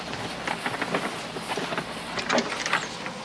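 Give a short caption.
A run of sharp clicks and knocks over the steady drone of an airliner cabin.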